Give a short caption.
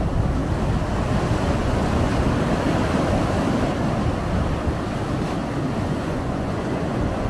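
Ocean surf breaking and washing in over a low, algae-covered rock shelf onto the sand: a continuous rush that swells and eases as each wave comes in.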